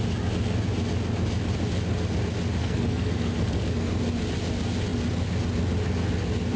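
DXC-class diesel-electric locomotive running steadily under way, a continuous low drone with a faint steady hum above it, heard from the cab.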